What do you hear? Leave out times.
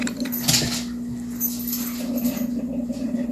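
A few soft taps and clicks of a plastic squeeze bottle and a paintbrush against a paint palette, over a steady low hum.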